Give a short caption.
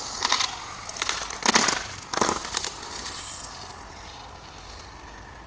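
Skateboard wheels rolling on concrete, growing louder as the boards come close.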